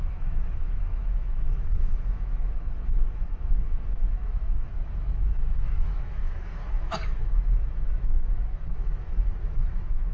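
Steady low rumble of a car driving on the road, with a single sharp click a little over two-thirds of the way through.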